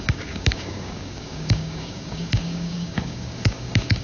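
Scattered sharp taps of a stylus on a tablet screen, about six of them spread over a few seconds.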